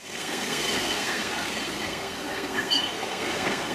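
Seaside harbour ambience: distant crowd chatter over the steady wash of the sea, with one short, high gull call about three seconds in.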